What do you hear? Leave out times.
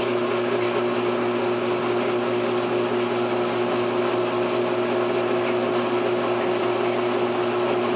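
GE GTW465 top-load washer spinning its stainless basket in the spin cycle, a belt-driven drive making a steady mechanical hum.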